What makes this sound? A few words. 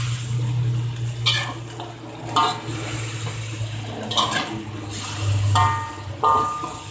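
wok stirring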